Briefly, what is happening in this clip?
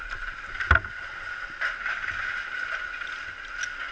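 A chainsaw revs briefly.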